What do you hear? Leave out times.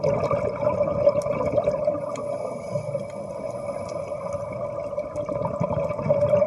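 Underwater sound of a scuba diver's breathing through a regulator.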